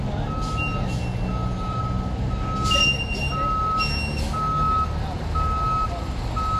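Ambulance reversing alarm beeping steadily, about once a second, each beep about half a second long. A low engine rumble runs underneath.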